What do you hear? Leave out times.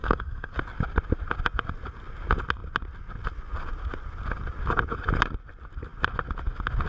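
Wind buffeting the microphone mixed with the rumble and rattle of a Salsa Bucksaw fatbike riding fast down a rocky dirt singletrack, with many sharp knocks as the bike hits rocks and bumps.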